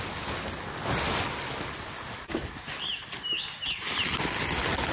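Nylon tent fabric rustling and crinkling as a dome tent is taken down and its corner unclipped, loudest in the last second. A few faint, short high chirps about three seconds in.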